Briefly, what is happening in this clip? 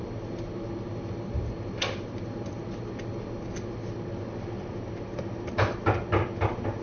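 Light knocks and clatter of things handled at a kitchen prep counter.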